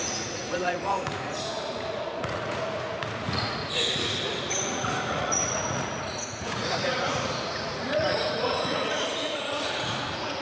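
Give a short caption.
Basketball bouncing on a hardwood gym floor amid indistinct talk among players, echoing in a large hall.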